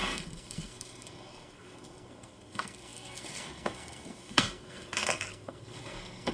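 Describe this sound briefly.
Scattered knocks and clinks of kitchen handling: a metal rotisserie spit and forks knocking against a metal sheet pan as the roast is turned, and seasoning shakers being shaken and set down on the counter.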